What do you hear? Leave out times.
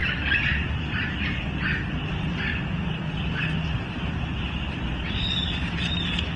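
Outdoor ambience.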